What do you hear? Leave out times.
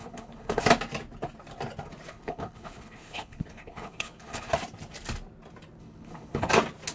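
Panini Prizm basketball card blaster box being opened and its foil-wrapped packs handled.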